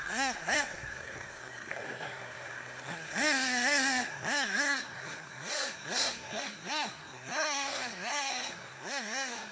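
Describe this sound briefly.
Nitro RC buggy's small two-stroke glow engine revving up and down as it is driven.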